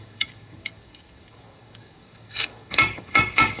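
Metal-on-metal clicks as a steel thrust washer is worked into line inside a Harley-Davidson 4-speed transmission case. A couple of faint ticks come first, then a short scrape and a quick run of sharp metallic clicks near the end. The washer is overhanging the bore and hanging up the shaft.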